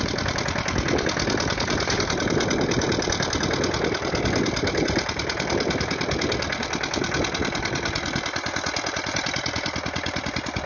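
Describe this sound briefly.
Engine of a walk-behind two-wheel tractor (power tiller) running steadily as it drives along, with a fast, even chugging.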